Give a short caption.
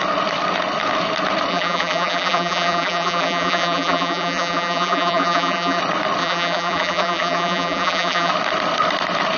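Road bicycle riding on asphalt, heard through a camera mounted on the bike: a steady hiss of tyres and wind, with frequent rattling clicks as the mount jolts over the road.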